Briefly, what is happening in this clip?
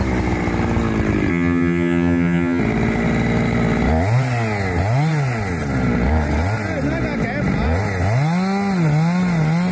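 Husqvarna 365 two-stroke chainsaw running at full throttle while cutting into the thick trunk of a rain tree.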